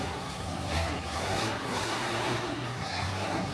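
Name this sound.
monster truck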